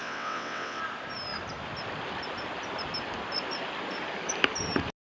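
Common kingfisher calling: a quick run of short, high, thin notes over a steady outdoor hiss. The sound cuts out suddenly just before the end.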